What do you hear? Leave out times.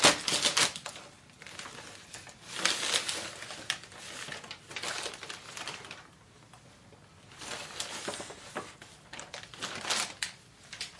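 Plastic packaging rustling and crinkling as a poly mailer and a clear plastic bag are handled, mixed with light clicks and taps of boxes on a desk.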